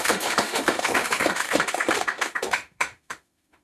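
Audience applauding: dense clapping that thins to a few last claps and stops about three seconds in.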